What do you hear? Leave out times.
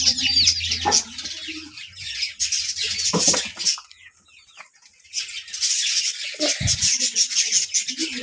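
Chicks peeping loudly and continuously, a rapid run of shrill, falling chirps.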